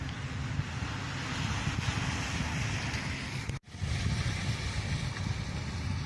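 Steady rain on a flooded street, an even hiss, with wind rumbling on the microphone. The sound drops out for an instant about three and a half seconds in.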